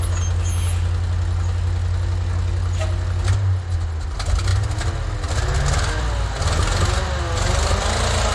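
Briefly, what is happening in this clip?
Ford crane truck's carbureted V8 engine running, its revs rising and falling over a steady low rumble.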